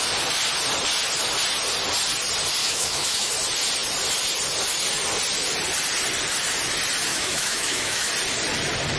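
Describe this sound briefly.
Pinaka multi-barrel rocket launcher firing a salvo, rockets leaving the launcher one after another in a continuous loud roar.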